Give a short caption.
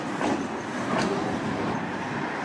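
Freight cars rolling past on the yard track, a steady wheel rumble with clicking over the rail joints.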